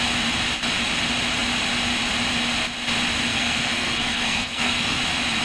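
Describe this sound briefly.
Cessna O-2A in cruising flight: its two Continental IO-360 engines and propellers, one in front and one behind in push-pull, droning steadily, mixed with heavy wind rush over the wing-mounted camera.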